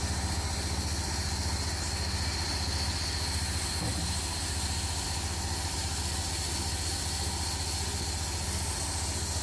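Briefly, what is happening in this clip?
A sawmill's diesel engine running steadily at one unchanging speed.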